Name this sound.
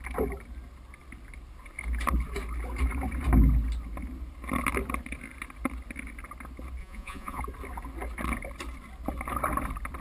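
paddling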